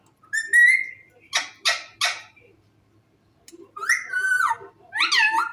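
Indian ringneck parakeet calling. It gives a short whistled note about half a second in, then three short harsh squawks in quick succession, and near the end two warbling whistled phrases that glide up and down in pitch.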